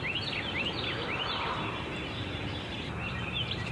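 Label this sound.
wild turkey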